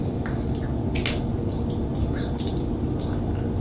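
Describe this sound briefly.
Yorkshire terrier chewing bone-in raw chicken neck: faint wet, clicking mouth sounds.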